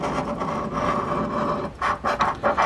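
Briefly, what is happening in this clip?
A scratch-off lottery ticket being scratched with a round scratcher tool, rubbing the coating off the winning-numbers row in rapid short strokes.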